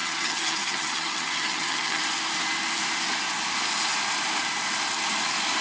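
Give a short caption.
John Deere 6250R tractor's six-cylinder diesel running steadily under load, pulling a Case IH LB436 HD large square baler that is picking up and baling straw.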